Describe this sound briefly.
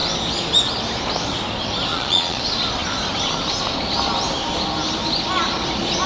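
Woodland birds calling, many short chirps overlapping all through.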